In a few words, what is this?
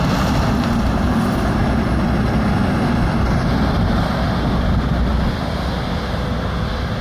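garbage truck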